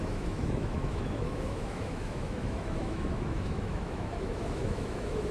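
Steady traffic noise from heavy vehicles running close by: a bus and a truck with engines on.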